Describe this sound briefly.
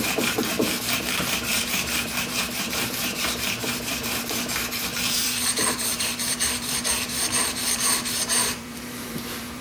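Steel chisel bevel, held in a honing jig, rubbed back and forth on a DMT extra-fine diamond plate.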